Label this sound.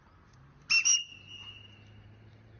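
whistle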